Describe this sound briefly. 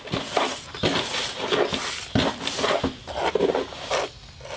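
Steel jointing iron scraping and smoothing fresh lime and trass-cement mortar in the joints of a slate rubble wall, in a run of irregular short scraping strokes.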